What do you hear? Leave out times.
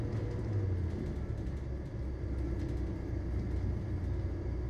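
Interior of a Volvo B12BLE city bus under way: its diesel engine runs steadily, its pitch stepping up and down with the gear changes and the stop-start traffic, over a faint steady whine.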